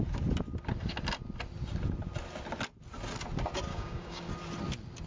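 Plastic scraping, rubbing and clicking as an amber indicator lamp unit is pushed out of its Land Rover Defender plastic headlight surround. The handling noise is irregular, with a short lull about three seconds in.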